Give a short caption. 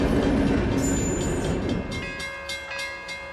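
Long freight train of covered hopper cars rolling past, a steady wheel-and-rail noise with clickety-clack over the rail joints.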